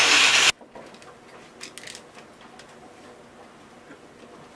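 A loud, short snort of stifled laughter blown out through a hand over the mouth, cut off sharply, then quiet room tone with a few faint clicks.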